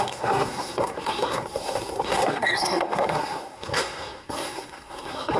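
Plastic radiator fan shroud with its electric fans being pulled up out of the engine bay: scraping, rattling and knocking of plastic against the radiator and car body, with a short squeak a little before the middle and a sharp knock about three and a half seconds in.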